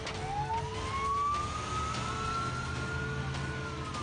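Emergency vehicle siren in a slow wail, rising over about three seconds and starting to fall near the end, over the steady rumble of the moving car it is heard from.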